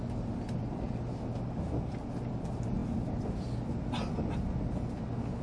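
Running noise of a 300 Series Shinkansen heard inside the passenger cabin: a steady low rumble as the train rolls along.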